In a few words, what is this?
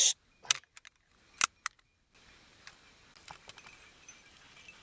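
dog bell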